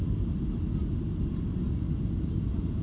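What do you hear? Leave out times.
Jet airliner cabin noise heard from a window seat over the wing on the approach.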